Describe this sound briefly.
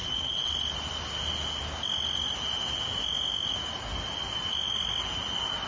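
Crickets chirping at dusk.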